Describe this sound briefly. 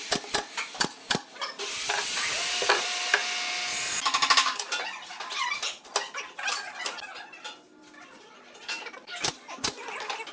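A cordless impact driver runs in bursts as it drives screws into pine boards. Later a pneumatic brad nailer fires many sharp shots into the wood, some in quick runs, with stretches of steady hiss in between.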